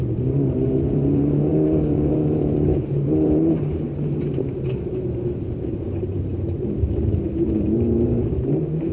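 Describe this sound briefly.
Nissan Sil80's engine under hard driving, heard from inside the cabin, its revs rising and falling through the bends.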